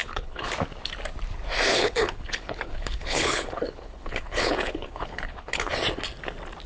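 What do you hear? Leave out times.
Close-miked mouth sounds of biting into and chewing braised pork belly and pork ribs: a steady run of short wet bites and chews.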